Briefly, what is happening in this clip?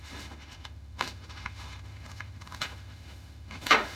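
Paper inserts of a personal-size planner rustling and being handled.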